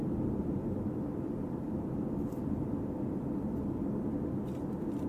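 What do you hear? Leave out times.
Steady drone of a car driving, heard from inside the cabin: engine and tyre noise holding an even level throughout.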